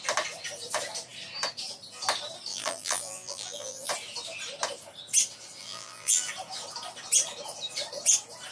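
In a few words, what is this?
sparrow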